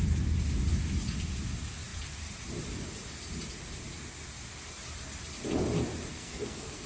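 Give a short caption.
Heavy rain falling steadily, with thunder rumbling.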